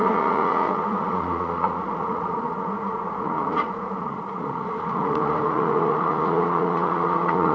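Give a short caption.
Mini Cooper S (R53) supercharged 1.6-litre four-cylinder engine working hard on track.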